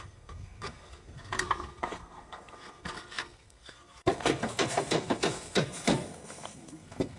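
Sheet-metal roof trim clanking and tapping as it is handled and fitted. There are scattered knocks at first, then a dense run of rapid metallic rattles and knocks starting about four seconds in.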